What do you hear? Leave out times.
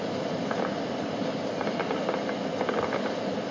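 Distant fireworks.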